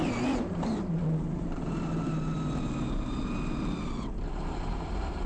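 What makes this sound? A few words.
boat engine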